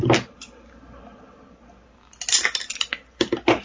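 A clear plastic drinking straw being worked by hand on a tabletop. A soft knock comes at the start, then a quick run of crisp plastic clicks and snips a little past halfway, and two more sharp clicks near the end.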